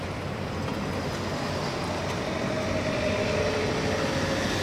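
Steady rumble of distant engines with a faint engine tone that swells through the middle.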